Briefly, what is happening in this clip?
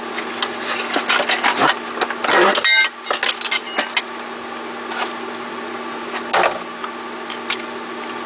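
Irregular clicks, taps and metallic rattles of a hand tool and loose hardware as the wiring at an old electrical box is taken apart, over a steady low hum.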